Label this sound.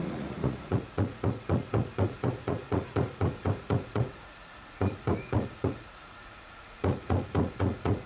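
hammer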